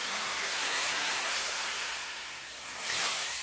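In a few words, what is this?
surf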